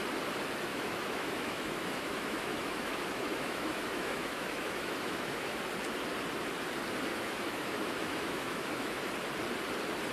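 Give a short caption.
Shallow mountain river flowing over a gravel bed: a steady, even rush of water.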